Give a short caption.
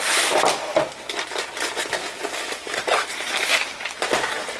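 Plastic wrap and cardboard crinkling and rustling as a rolled diamond-painting canvas is handled and pushed into a cardboard box too small for it, with irregular sharp clicks and knocks.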